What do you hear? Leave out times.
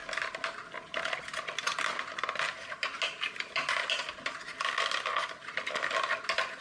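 Small plastic parts of a clear-plastic clockwork toy car's gearbox being unscrewed and handled: a dense run of rapid clicks, taps and rattles of plastic gears, casing and small screws.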